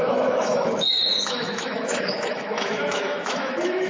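Basketball game sounds in a large gym: a basketball bouncing and sneakers squeaking on the hardwood court, with players' voices. About a second in comes a loud, sharp, high-pitched squeak.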